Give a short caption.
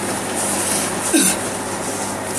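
Indesit front-loading washing machine tumbling a towel in its drum: a steady motor hum with irregular knocks and thuds.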